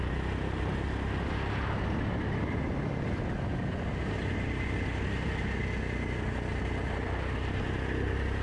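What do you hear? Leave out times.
Go-kart engine running steadily at speed, its pitch rising and falling a little, heard from a helmet-mounted camera with rushing wind noise over it.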